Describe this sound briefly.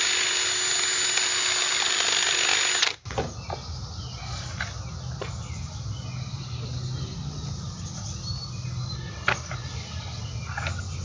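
Power drill with a step bit running steadily at high speed with a constant whine, enlarging a hole in the mower's panel.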